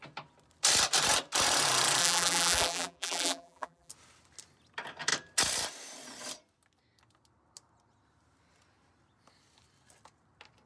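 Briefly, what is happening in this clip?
Cordless impact wrench hammering out skid plate bolts in several bursts.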